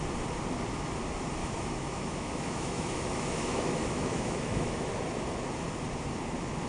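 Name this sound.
ocean waves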